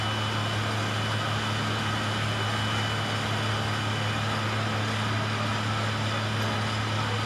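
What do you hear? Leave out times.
An engine running steadily at one constant speed: a low, even hum with a faint high whine above it and a hiss of noise over it.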